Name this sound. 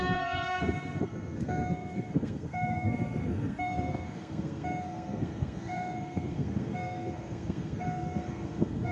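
crossing signal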